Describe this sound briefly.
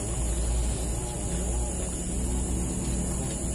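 Forest ambience: a steady high insect drone over a low rumble, with a few faint clicks.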